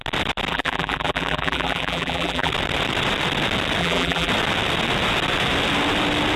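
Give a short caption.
Loud, distorted wind roar on an onboard camera microphone on a Ducati 888 at racing speed.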